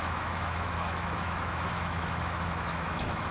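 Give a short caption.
A car engine idling steadily.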